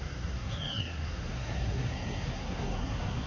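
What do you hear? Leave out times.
Outdoor ambience: a steady low rumble throughout.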